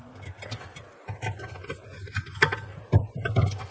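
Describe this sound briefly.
Irregular clicks, knocks and light clatter of metal grill parts being handled, fitted and set down on a wooden table while a portable table-top gas grill is assembled.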